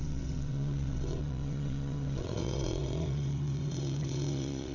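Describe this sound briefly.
Homemade flat lap machine running: an upright treadmill motor spinning a machined backing plate and lap disc, giving a steady hum made of several even tones.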